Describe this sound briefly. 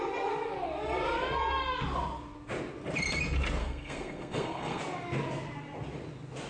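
People talking, children's voices among them.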